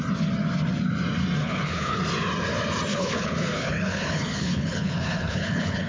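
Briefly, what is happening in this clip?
Freewing Avanti S electric ducted-fan model jet with an 80 mm WeMoTec Midi Evo fan, flying fast passes under high power. It makes a steady fan whine over rushing air that rises and falls in pitch as the jet sweeps past, several times.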